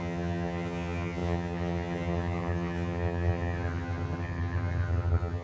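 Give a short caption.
Kawasaki ZX-14 sport bike's inline-four engine under way.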